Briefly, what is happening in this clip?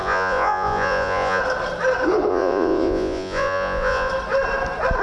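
A group of small dogs barking and yapping without a break, their high barks overlapping one another.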